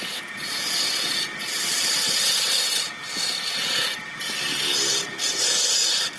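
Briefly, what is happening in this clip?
Wood lathe turning a wooden cylinder while a hand-held turning tool cuts into it.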